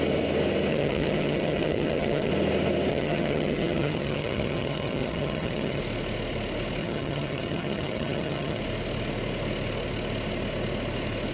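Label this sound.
tractor engine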